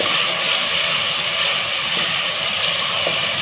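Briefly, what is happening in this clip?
Spice masala of ground spices and cumin seeds sizzling in hot oil in a pot, being fried down, while a wooden spoon stirs it and knocks on the pot now and then.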